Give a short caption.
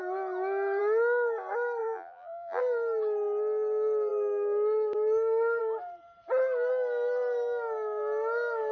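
An Alaskan Malamute howling along with several children who are imitating howls.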